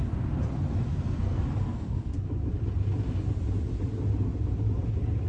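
Sydney P-class crossbench tram 1497 running along the track, heard from inside its open-sided compartment: a steady low rumble.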